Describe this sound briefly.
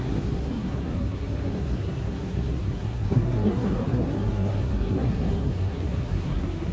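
Thunderstorm with a tornado: a steady loud rumble of wind and rain.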